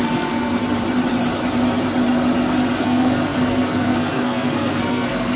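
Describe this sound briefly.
Single-sheet veneer sanding machine running steadily as sheets of wood veneer feed through it: a constant hum over an even rushing noise.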